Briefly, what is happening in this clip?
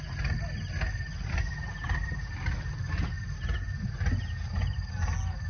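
Steady outdoor insect buzz holding one high, even tone, over a low rumble with scattered faint clicks.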